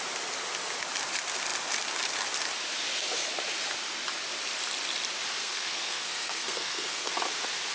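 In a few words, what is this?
stream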